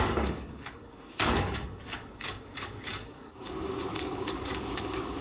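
Hand-pulled noodle strands slapped twice onto a wooden chopping board: two sharp smacks about a second and a half apart. About three and a half seconds in, a steady sound of water boiling in a wok begins.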